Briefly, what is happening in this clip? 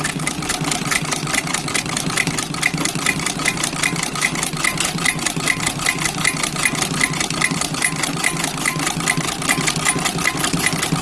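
Vintage sewing machine stitching a buttonhole with a rotary buttonhole attachment, its needle bar working the attachment's lever: a fast, even clatter of needle strokes.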